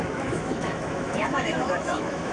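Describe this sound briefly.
Keifuku Mobo 600 tram running.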